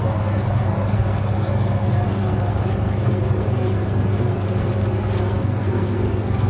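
Thick rice congee simmering in a stainless-steel pot, bubbling with scattered small pops, over a steady low hum.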